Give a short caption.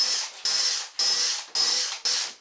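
Power drill driving small 3/4 inch stainless steel screws into a wooden panel with a Robertson bit.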